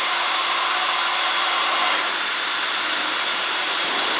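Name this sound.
electric drill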